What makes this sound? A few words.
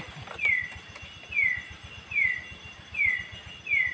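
animal call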